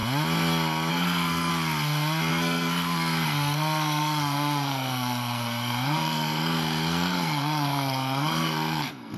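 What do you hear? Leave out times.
Husqvarna 365 two-stroke chainsaw running at full throttle while cutting into a pine trunk. Its engine pitch repeatedly sags and recovers as the chain loads up in the cut.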